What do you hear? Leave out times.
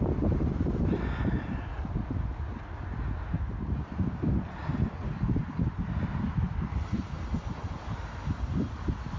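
Wind buffeting the microphone of a camera carried on a moving bicycle: a loud, gusting low rush that rises and falls unevenly throughout.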